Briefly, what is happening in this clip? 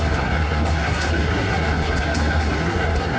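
Diesel locomotive running slowly at low revs, its engine giving a steady deep hum, with scattered light clicks.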